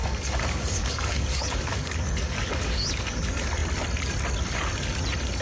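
Water buffalo wading through shallow water: faint, irregular splashing footsteps, with a few short bird chirps and a steady low rumble underneath.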